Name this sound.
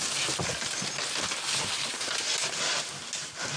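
plastic rustling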